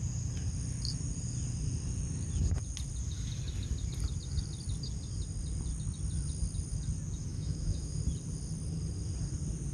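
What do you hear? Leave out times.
Insects chirring in a steady high drone over a low rumble.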